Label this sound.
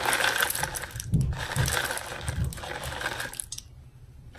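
pouring seeds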